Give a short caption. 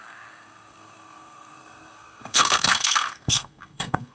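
A small toy fan's electric motor hums steadily.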